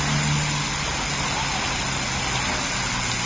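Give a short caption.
Park fountain jets spraying and splashing into a pond, a steady rush of water.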